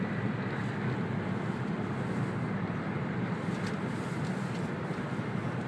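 Steady running noise of an E2 series Shinkansen heard from inside the passenger cabin at speed: an even low rumble with a hiss over it and a few faint clicks about three and a half seconds in.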